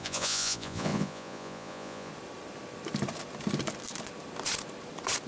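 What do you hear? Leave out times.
Hand screwdriver driving stainless screws through silicone bumper feet into a hardwood cutting board: several runs of quick scraping, squeaking turns with pauses between.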